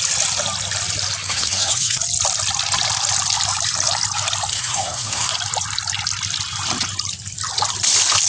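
Water streaming and dripping off a woven bamboo scoop net as it is lifted out of a pond, a steady trickling hiss. A brief louder burst of noise comes near the end.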